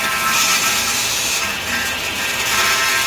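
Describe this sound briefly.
Table saw blade running and cutting a spinning teak post on a homemade table-saw lathe, the post turned by a cordless drill, a loud steady machine noise with a high whine.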